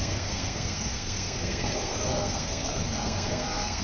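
Indistinct, distant voices of people talking over a steady background hiss and low hum.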